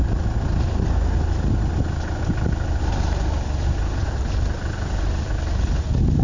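Game-viewing vehicle's engine idling steadily.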